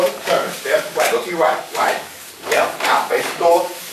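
A person talking, with no other clear sound.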